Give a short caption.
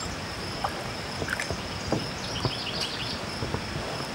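Insect trilling steadily, high-pitched and pulsing, typical of a cricket, with a few short runs of quicker chirps. Scattered small clicks and splashes from a small dog wading in shallow water at a rocky shore.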